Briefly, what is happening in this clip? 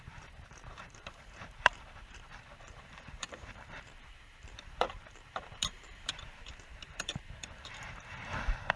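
Irregular light knocks and clicks from a plastic fishing kayak and the gear on it as it rocks on the water, over a low rumble.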